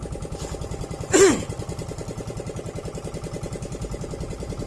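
Bangka boat's engine running steadily under way while trolling, with a rapid even pulse. About one and a half seconds in, a short loud sound falling in pitch cuts across it.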